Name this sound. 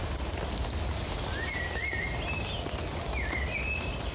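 bird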